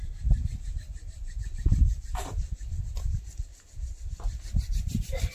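Uneven low rumble and rubbing noise on the microphone, rising and falling in gusts, with a few faint clicks.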